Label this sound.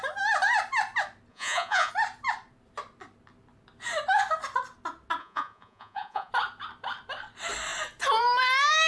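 laughter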